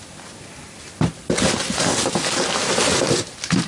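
Hands unpacking nylon military pouches: a sharp knock about a second in, then rustling and a few more knocks near the end as the items are handled and set down on a cloth-covered table.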